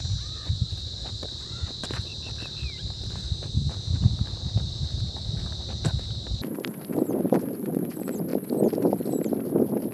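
Steady high-pitched chorus of insects, crickets by their sound, with irregular low rustling underneath. About two-thirds of the way through the chorus changes abruptly to a higher, thinner pitch.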